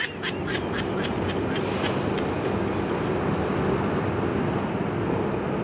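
Motorcycle riding at speed: steady engine note under wind and road noise. In the first second or so a short run of quick high-pitched pulses fades out.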